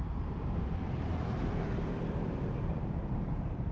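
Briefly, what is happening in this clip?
Riding a Yamaha 125 cc scooter: steady low rumble of wind and engine on the handlebar-mounted microphone.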